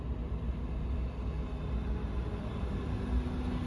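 Steady road noise inside a moving car's cabin: a low rumble of tyres and engine, with a faint steady hum.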